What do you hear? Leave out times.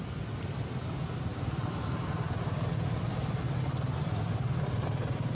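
Motor vehicle engine running.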